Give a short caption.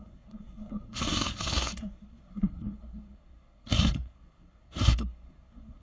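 Airsoft electric gun firing short full-auto bursts, with its motor and gearbox chattering.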